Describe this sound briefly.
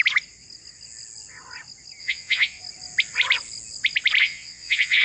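Quails calling over and over: short, sharp chirping calls in quick groups that often overlap, as from several birds at once. A steady high insect trill runs underneath.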